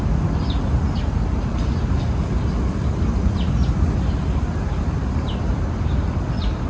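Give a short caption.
Outdoor ambience: a steady low background rumble with short, high bird chirps, each a quick downward slide, scattered irregularly throughout.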